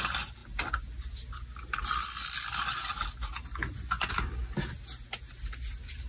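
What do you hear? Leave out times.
Cardstock being handled and pressed onto a scrapbook page, with light taps and paper rustles.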